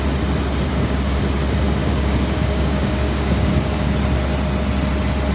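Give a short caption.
A motor running steadily with a heavy low rumble and a faint even hum over it.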